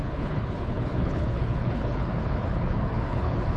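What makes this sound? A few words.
traffic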